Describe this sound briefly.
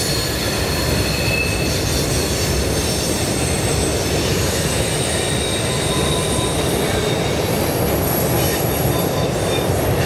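Freight train of tank cars rolling across a steel girder bridge: a steady rumble of wheels on rail, with brief high-pitched wheel squeals coming and going throughout.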